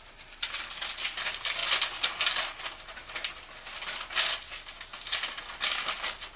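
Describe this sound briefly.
Paper rustling and shuffling as handwritten letters, cards and envelopes are picked up, flipped through and sorted by hand: irregular crackly rustles and flicks.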